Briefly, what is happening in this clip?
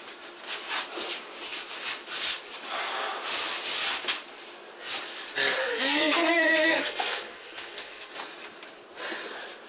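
Forearms and hands brushing and slapping in Wing Chun sticky-hands (chi sao) practice: irregular soft taps and rubs throughout.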